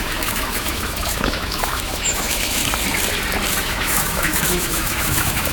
Povoa Das Leiras, Portugal, walk - PovoaDasLeirasWalk
walk through the village with binaural microphones, from time to time manipulating objects. recorded together with Ginte Zulyte. Elke wearing in ear microphones, Ginte listening through headphones.